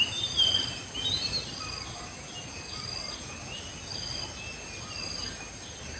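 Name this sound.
bulbul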